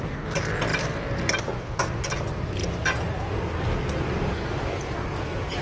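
Metal spoon clinking and scraping against a stainless-steel mixing bowl as a wet salad is tossed: several sharp clinks over the first three seconds, then only steady background noise.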